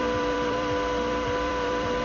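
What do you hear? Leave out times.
The air motor of a Dodds C48J drawer clamp runs steadily with an even whine, driving the ball screw as the clamp column travels closed.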